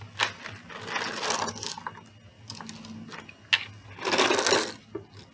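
Homemade sensory bottle of water, cooking oil and loose fill being tipped end to end: liquid sloshing and the fill sliding and rattling inside the plastic, in two slow swells with a few sharp clicks from the bottle.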